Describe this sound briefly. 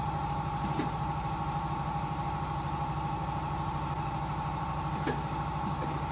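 An eight-head inline piston filling machine running: a steady mechanical hum with scattered sharp clicks and knocks.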